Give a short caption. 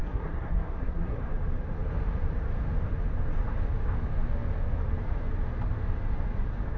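Steady low rumble of strong wind and heavy sea aboard a vessel in very rough weather.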